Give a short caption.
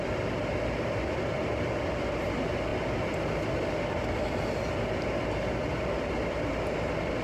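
Steady cabin noise of a car being driven: an even hum of engine and road noise inside the car.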